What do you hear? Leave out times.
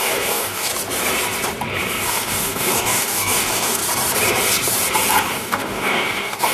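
A hand-held abrasive pad is rubbed back and forth over the curved sheet metal of a metal sculpture, making a continuous scrubbing hiss.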